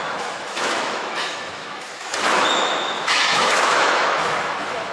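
Squash rally: the ball knocked back and forth between rackets and the walls about once a second, each hit ringing in the hard-walled court, with a short high squeak of a sneaker on the wooden floor midway through.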